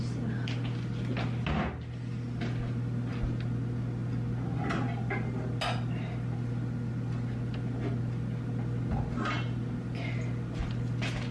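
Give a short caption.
Kitchen cupboard door and pots and pans knocking as a pan is fetched.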